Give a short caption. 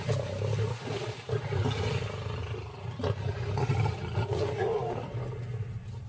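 Several lions growling and snarling as they squabble over a buffalo kill. A low growl runs throughout.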